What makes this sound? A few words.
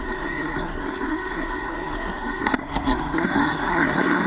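motorcycle engine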